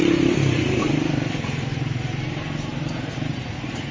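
Street traffic: a motor vehicle's engine running nearby, loudest at the start and fading over the next few seconds, over a general city hum.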